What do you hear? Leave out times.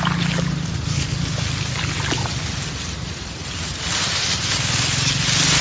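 Ripe rice stalks rustling as a bundle is gathered and handled by hand.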